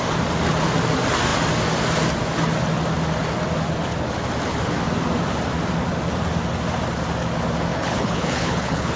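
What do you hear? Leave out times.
Wind gusting on the microphone over choppy, splashing river water, with a low steady engine hum underneath.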